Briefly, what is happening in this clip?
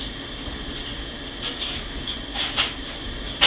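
Small sticker sheet crinkling and rustling as it is handled by hand: about six short, irregular crackles.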